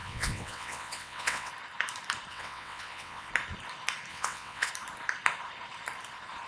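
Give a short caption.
Wood fire crackling.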